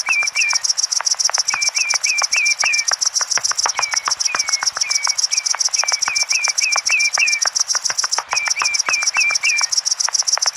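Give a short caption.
Meadow soundscape: a steady high-pitched insect chorus, with a bird's short chirps repeated in quick runs of three to five and many sharp ticks.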